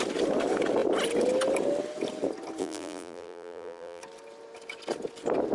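Scuffing and rustling of clothing and gravel as a person crawls under a pickup truck to take down its spare tire, with a few sharp knocks near the end as the tire is handled.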